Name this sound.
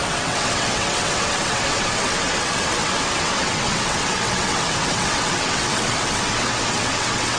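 timer alarm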